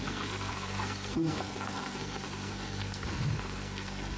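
Battered pollock fillets deep-frying in an electric deep fryer: hot oil sizzling and bubbling steadily, with a few faint knocks.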